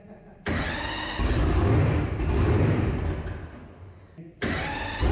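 Supercharged monster truck engine being cranked and started after a rebuild: a sudden starter whine about half a second in, the engine catching with a loud low rumble that sags away, then a second crank and the engine firing up again near the end.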